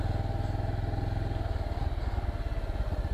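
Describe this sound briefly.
Motorcycle engine running under way as the bike rides along, a steady fast pulsing.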